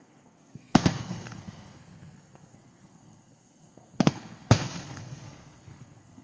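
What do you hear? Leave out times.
Distant aerial fireworks shells bursting.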